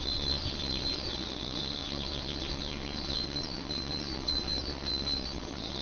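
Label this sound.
bird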